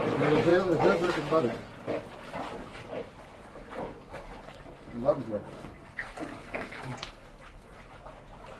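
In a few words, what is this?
voices and water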